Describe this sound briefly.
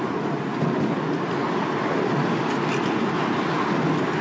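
Ride-on miniature railway train running along its track, heard from a passenger carriage: a steady rumble of wheels on rails with occasional light clicks.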